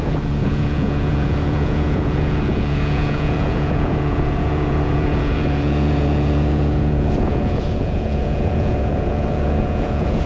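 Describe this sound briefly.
A boat's outboard motor running at a steady speed: an even engine drone that holds the same pitch throughout.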